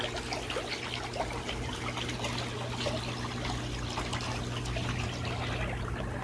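Water trickling and lapping, a steady patter of small splashes, over a steady low hum.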